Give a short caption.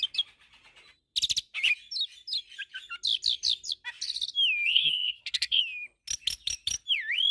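Jalak hybrid, a cross of Nias hill myna and Asian pied starling (jalak suren), singing a fast, varied run of whistles, rising and falling glides and harsh chattering notes, in phrases with short pauses between them.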